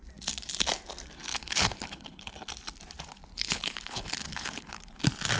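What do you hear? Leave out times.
Foil wrapper of a 1991 Pacific football card pack being torn open and crinkled by hand.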